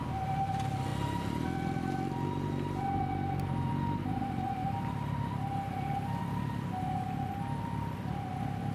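Japanese ambulance's two-tone "pee-po" siren, alternating between a high and a low tone about every two-thirds of a second, over the steady rumble of road traffic.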